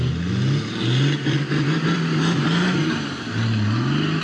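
Engine of a bogged four-wheel drive revving hard, its pitch rising and falling again and again, as it is towed out of soft beach sand with its wheels spinning. Near the end the revs drop away.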